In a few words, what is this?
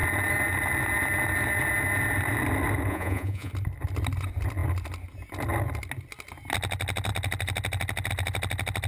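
paintball marker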